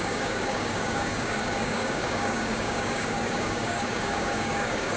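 Steady ventilation noise from fans or air conditioning: an even hiss with a faint steady hum, unchanging throughout.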